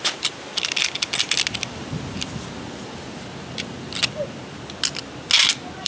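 Inert .40 dummy cartridges being thumbed out of a Glock magazine, clicking off the feed lips and clinking against each other in the palm: a quick run of small metallic clicks between about one and two seconds in, then a few single clicks and one louder clack about five and a half seconds in.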